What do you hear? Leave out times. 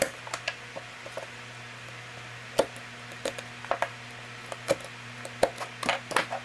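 Utility knife cutting through the holding tabs on a CNC-carved cedar face, with irregular short clicks and snaps as the blade bites and the cut-out pieces break free.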